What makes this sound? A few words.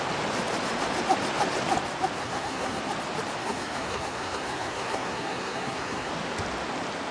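running water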